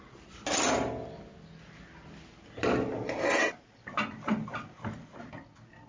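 Metal scraping and knocking: one sharp scraping clatter about half a second in, then a longer rasping scrape and a run of short scrapes and knocks as a rusty hacksaw frame is handled and clamped in a steel bench vise.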